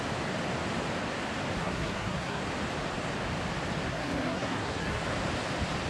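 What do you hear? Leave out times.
Large ocean waves breaking, a steady rushing surf noise that carries on without a break.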